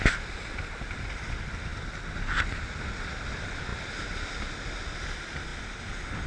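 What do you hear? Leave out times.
Lake breakers washing and splashing against shoreline rocks in a strong wind, with wind noise on the microphone.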